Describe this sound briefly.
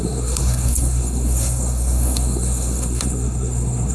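Steady outdoor background of a low hum and a thin, steady high-pitched whine, broken by three sharp clicks.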